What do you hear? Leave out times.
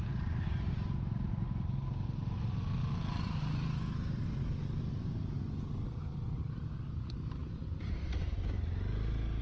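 Motorcycle engines running: a group of trail motorcycles riding up a rough, potholed road and past.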